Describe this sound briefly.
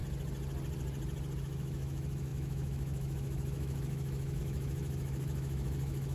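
Helicopter in flight heard from inside the cabin: a loud, steady drone of engine and rotor with a strong constant low hum.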